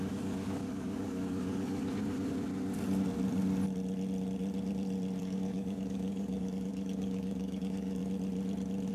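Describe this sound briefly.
Porsche 997 GT3 rally car's flat-six engine idling steadily, with a brief louder moment late on.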